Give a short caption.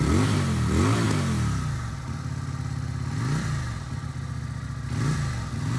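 Cruiser motorcycle engine idling and being revved in repeated quick throttle blips, the pitch rising and falling with each one.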